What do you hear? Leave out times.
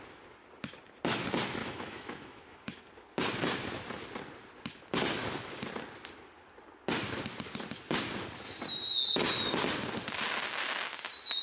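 A 48-shot, 1.25-inch fireworks cake firing.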